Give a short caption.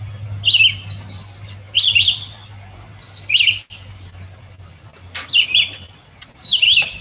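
Red-eyed vireo singing.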